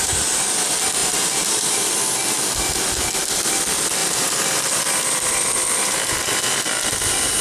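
N-gauge model electric train, a KATO 115 series set, running along the track: a steady small-motor whir with many light clicks from the wheels on the rails.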